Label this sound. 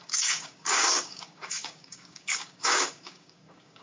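noodle slurping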